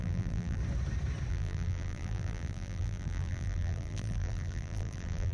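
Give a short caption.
Engine and road noise inside a small vehicle's cabin while driving: a steady low rumble.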